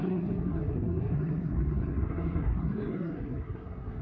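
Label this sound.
propeller airplane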